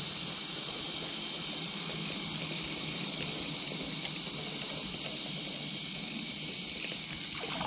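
Steady high-pitched drone of an evening insect chorus. From about three-quarters of the way in, light clicking and rattling from fishing tackle being handled.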